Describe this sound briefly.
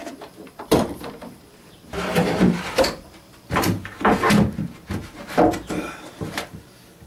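Angle grinder with an abrasive disc grinding fiberglass off the inside of a boat hull.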